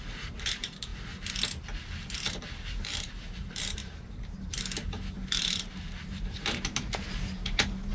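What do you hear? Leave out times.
Hand tools and metal parts being worked on a scooter's rear wheel assembly: irregular sharp clicks, scrapes and rubbing, with no steady rhythm.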